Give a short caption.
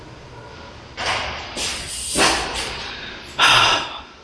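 A man breathing heavily: about three loud, noisy breaths or sighs.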